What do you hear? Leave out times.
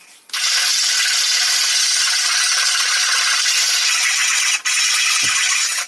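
Workshop tools working wood: a steady, hissy machining noise with a faint whine, in several shots that cut off abruptly and start again.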